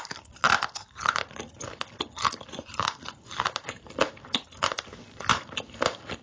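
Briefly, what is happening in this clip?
Close-miked chewing of sailfin sandfish roe, the firm eggs crunching and popping in rapid clicks.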